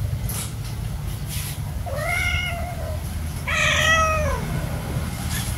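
Cat meowing twice during mating: two drawn-out calls about a second apart, each rising then falling in pitch, the second longer. A steady low rumble sits underneath.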